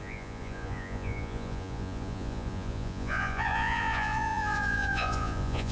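Rooster crowing once, about two and a half seconds in: a cock-a-doodle-doo ending in a long held, slightly falling note. A few faint high chirps come before it.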